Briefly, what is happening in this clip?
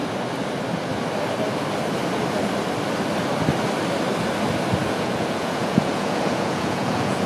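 Sea surf: small waves breaking and washing in a steady rushing wash.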